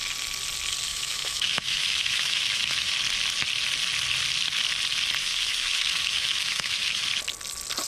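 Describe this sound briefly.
A slice of pork sizzling steadily in hot bacon grease in a titanium fry pan, with occasional light clicks and scrapes of a spatula moving it in the pan.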